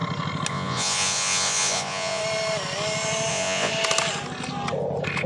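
RC excavator's electric motors and gearboxes whirring as the model lifts its bucket and swings toward the truck, with a steady fast rattling pulse under a gliding whine. A loud rasping burst comes about a second in.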